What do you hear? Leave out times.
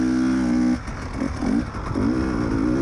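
Enduro motorcycle engine being ridden, the revs rising and falling as the throttle is repeatedly opened and closed, with short drops in between.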